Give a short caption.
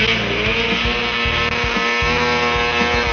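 Snowmobile engines running hard as the sleds skim across open water.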